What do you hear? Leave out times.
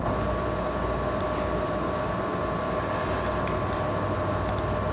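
Computer mouse clicks: a few scattered single clicks over a faint steady electrical hum and room tone.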